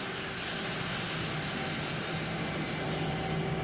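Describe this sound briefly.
The two turbofan engines of an Airbus A321-231 running loud and close.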